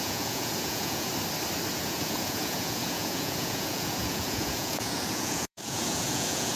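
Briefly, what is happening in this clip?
River rapids: water rushing over rocks, a steady, even rush of noise.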